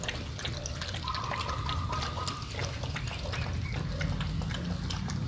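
Several puppies licking and lapping yogurt out of plastic cups: a quiet run of quick, wet, irregular clicking licks.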